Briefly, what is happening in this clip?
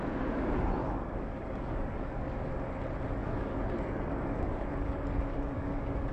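Wind rush and road noise from riding an electric bike along a paved street.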